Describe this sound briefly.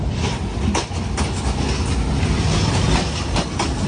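KTM diesel multiple unit running past close alongside on the adjacent track, its wheels clacking over rail joints.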